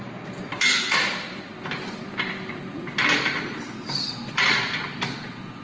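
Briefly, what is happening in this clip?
Steel frame and foot plate of a glute ham developer machine knocking and clanking as a person climbs onto it and sets his feet.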